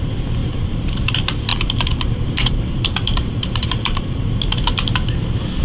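Typing on a computer keyboard: a quick run of key clicks in several short, irregular bursts.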